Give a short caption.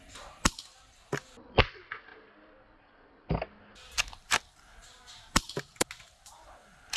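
Airsoft guns firing single shots: about a dozen sharp cracks at irregular intervals.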